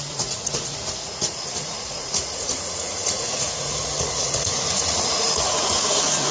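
Piko G-scale model steam locomotive running on brass sectional track: a steady motor and gear hum with irregular clicks of the wheels over the rail joints, growing louder as it passes close by, then cutting off suddenly at the end.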